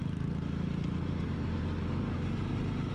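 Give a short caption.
Motorcycle engine running steadily at low speed, heard close up from the bike itself as it rides a dirt lane.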